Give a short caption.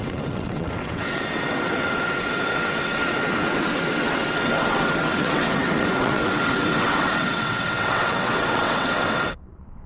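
AV-8B Harrier II's Rolls-Royce Pegasus turbofan running as the jet taxis: a steady high-pitched whine of several tones over a jet rush.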